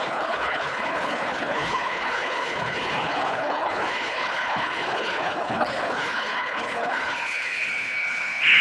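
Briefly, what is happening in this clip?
Steady murmur of a crowd talking in a large school gymnasium, with a few soft thuds.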